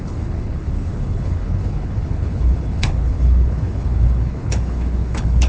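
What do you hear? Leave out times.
Sharp metal clicks as brake cables and their fittings are handled and hooked into a surrey bike's handlebar brake lever mechanism.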